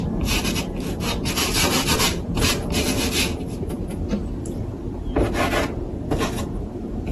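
Soft pastel stick scraping over sanded pastel paper in short back-and-forth strokes. There is a quick run of strokes, then a few spaced-out strokes in the second half.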